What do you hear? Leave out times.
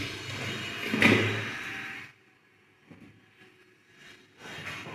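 Stainless steel pizza cone oven door being unlatched and opened.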